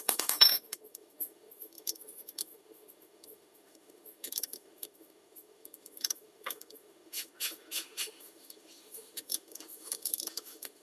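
Scattered light metallic clinks and taps of a socket wrench and extension on the oil pan bolts of a Perkins four-cylinder engine, with a brief louder rattle about half a second in, over a faint steady hum.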